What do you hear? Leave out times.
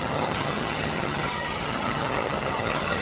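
NJ Transit Multilevel double-deck coaches rolling past at close range: steady, loud wheel-on-rail noise.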